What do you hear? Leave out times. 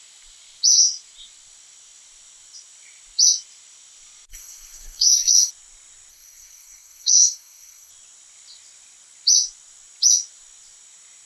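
A small bird chirping.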